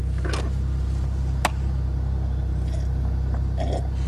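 Buick 3.8-litre V6 idling steadily after a cold start, heard from inside the cabin, running smoothly. A sharp click comes about one and a half seconds in.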